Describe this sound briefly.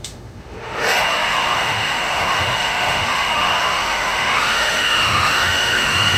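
A few handling clicks and knocks.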